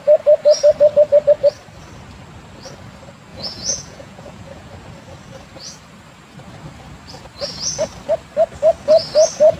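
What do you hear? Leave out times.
Caged alimokon wild dove calling.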